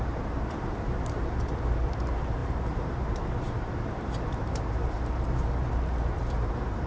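Steady low outdoor rumble with a few faint small clicks scattered through it.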